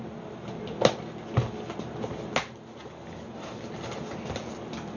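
A cardboard box being handled and opened, with a few sharp knocks about one, one and a half and two and a half seconds in, followed by lighter scraping and tapping.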